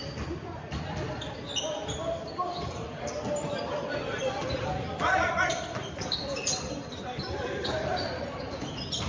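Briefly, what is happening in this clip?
Basketball game sounds on a hardwood gym court: the ball bouncing repeatedly, mixed with voices of players and spectators calling out, all echoing in a large hall.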